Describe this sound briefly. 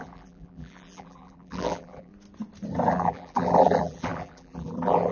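American Staffordshire terrier growling at a Kuvasz puppy during rough play, in repeated short bouts of growls with brief quieter pauses.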